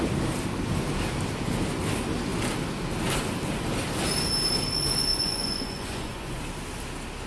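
Hong Kong double-decker tram running on its street rails, heard from on board: a steady low rumble of wheels on track with a few sharp clacks, and a high, steady metal wheel squeal about halfway through lasting under two seconds. The rumble eases off a little toward the end.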